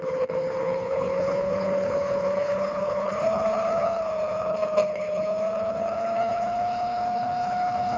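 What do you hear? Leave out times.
FPV racing drone's brushless motors and propellers whining, heard from the drone itself.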